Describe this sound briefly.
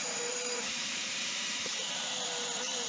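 Rotary tool with a sanding drum grinding the steel jaws of an old pincer: a steady high whine that wavers in pitch as the drum bears on the metal, over a gritty hiss.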